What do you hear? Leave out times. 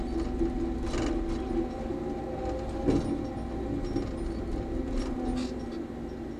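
Cat D6K crawler dozer heard from inside its cab, its diesel engine running steadily under load while it rips frozen ground with the rear shank. Track clatter and scattered sharp knocks run through it.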